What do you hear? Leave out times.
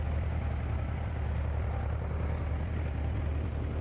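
Belarus tractor's diesel engine running steadily with a low drone, heard close up from on the tractor as it works through a weedy plot.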